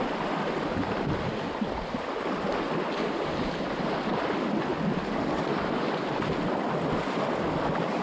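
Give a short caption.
Shallow, fast river water rushing and splashing over rocks close to the microphone, with wind buffeting the microphone now and then.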